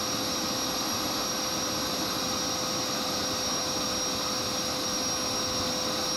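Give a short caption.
Dynamax electric ducted fan, driven by a TP-5870 530kv brushless motor, running steadily at full power (about 30,700 rpm, drawing about 8 kW from an 18-cell lipo pack). It makes a loud, even rushing whine with a piercing high blade tone over it.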